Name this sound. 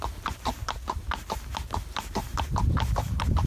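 horse hooves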